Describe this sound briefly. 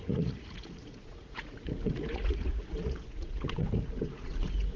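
Canoe paddling on calm river water: paddles dipping and pulling.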